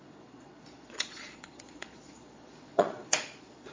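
A few sharp clicks of a small pepper shaker and kitchen things being handled on the worktop, the loudest two knocks coming close together about three seconds in.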